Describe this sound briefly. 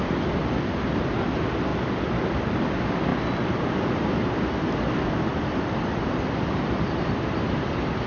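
Steady rushing of fast, turbulent tailwater current below a dam's powerhouse.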